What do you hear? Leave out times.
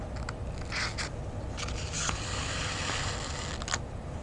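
Thread being drawn through cloth while hand sewing a running stitch.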